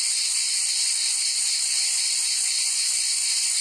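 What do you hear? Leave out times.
A dense, steady chorus of shrilling insects with a fast, fine pulsing.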